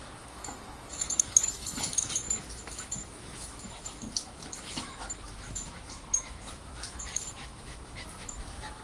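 Terriers making small dog sounds, mixed with a run of short clicks and rustles that starts about half a second in.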